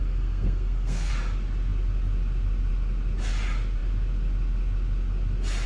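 A man exhaling hard through the mouth with each dumbbell press, three sharp breaths about two seconds apart, over a steady low hum.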